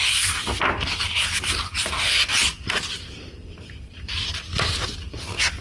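A hand rubbing across and turning the paper page of a hardcover picture book: a papery rubbing and rustling, with a sharp crinkle about half a second in, a quieter pause, and more rustling near the end as the page goes over.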